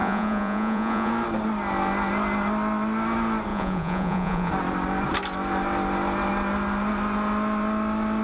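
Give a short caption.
Rally car engine heard from inside the cockpit, pulling hard with the revs rising and falling through throttle lifts and gear changes.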